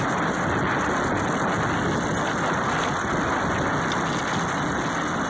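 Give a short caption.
Steady wind rush over a bike-mounted camera's microphone while riding along a paved trail, mixed with the bicycle's tyre noise.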